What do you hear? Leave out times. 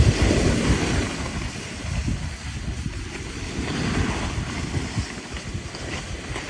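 Skis sliding and scraping over packed snow, a hiss that swells and fades several times, with wind buffeting the microphone in low thumps.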